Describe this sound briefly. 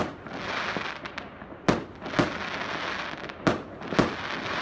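Aerial fireworks bursting overhead.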